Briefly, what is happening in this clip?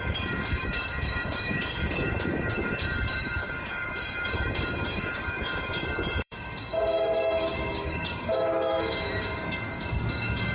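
Passenger train horn sounding a chord: three shorter blasts.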